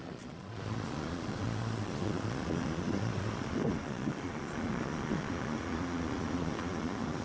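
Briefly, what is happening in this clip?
Steady road and engine noise of a moving car, heard from inside the cabin, with a low hum.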